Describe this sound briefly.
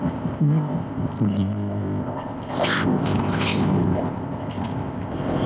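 Water sloshing and wind noise on the shoreline.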